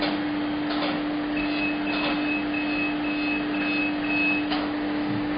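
A dental laser unit beeping, a run of about seven short high beeps at a little under two a second, the signal tone it gives while the laser is firing. A steady low hum runs underneath.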